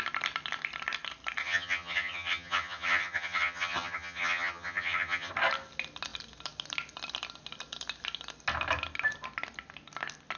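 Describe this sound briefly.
Butter sizzling and crackling in a pan over a gas flame as it melts and browns.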